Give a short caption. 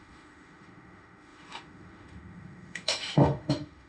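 A spoon scooping tzatziki and knocking against bowls: a few light clicks.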